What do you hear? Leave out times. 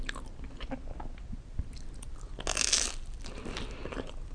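Close-miked chewing and biting of Domino's cheese pizza: irregular crunching and crackling of the crust as it is bitten and chewed.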